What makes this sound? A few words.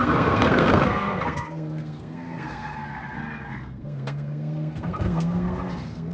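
drift car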